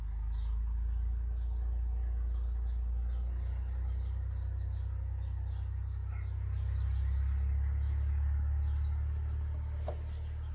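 A steady low mechanical rumble with a hum of several steady tones in it, swelling a little in the second half. Birds chirp briefly and often over it, and there is one sharp click near the end.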